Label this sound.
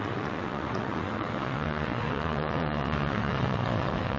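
street traffic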